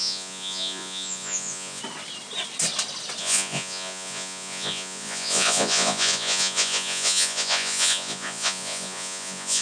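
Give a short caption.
Metal putty knife scraping wet paint off a stirring stick over a plastic paint tub: scattered short scrapes, clicks and taps.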